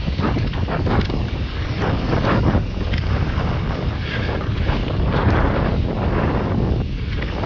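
Wind buffeting the microphone over the tyres of a mountain bike riding fast down a dry dirt trail, a steady loud rumble broken by frequent short rattles and knocks from the bike over bumps.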